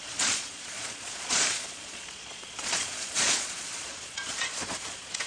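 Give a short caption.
Ferns and leafy undergrowth rustling and swishing underfoot and against the body as a person pushes through them on foot.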